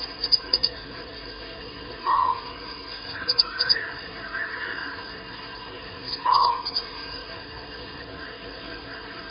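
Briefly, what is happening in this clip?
Night-time animal calls.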